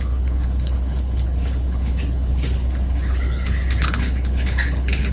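Small aji-kiri knife slicing a sardine on a plastic cutting board: soft scrapes and small clicks, a few sharper clicks between four and five seconds in. About three and a half seconds in comes one short high squeak that rises and falls.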